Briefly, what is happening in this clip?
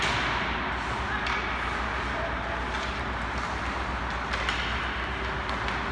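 Ice hockey drill sounds: skates scraping on the ice under steady rink noise.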